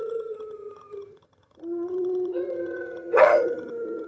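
Siberian husky howling: a long, slowly falling howl that ends about one and a half seconds in, then after a short pause a new, lower howl with a second, higher howling voice overlapping it and a short sharp yip about three and a half seconds in.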